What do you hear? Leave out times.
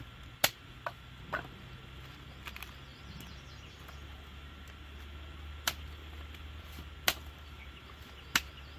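Dry sticks snapping and clacking together as they are gathered by hand into a bundle.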